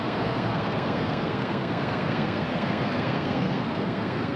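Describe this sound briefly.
Surf washing in and breaking on a beach as a steady, dense rush of water.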